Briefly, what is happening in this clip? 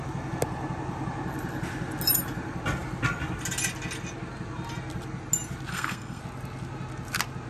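Truck engine idling steadily, with scattered metallic clinks and clanks from the trailer hitch, chains and tools being handled.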